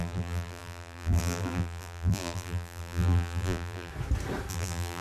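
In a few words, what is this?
footsteps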